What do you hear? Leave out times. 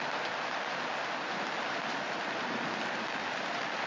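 Steady rain hissing on leaves and ground, with scattered sharp ticks of individual drops.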